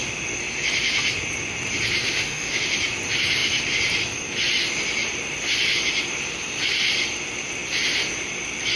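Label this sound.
insects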